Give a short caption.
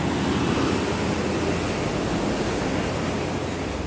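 Diesel cargo trucks climbing a steep mountain grade: a rigid truck's engine working hard as it passes close and pulls away uphill.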